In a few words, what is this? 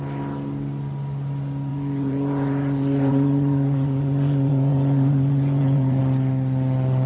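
light aircraft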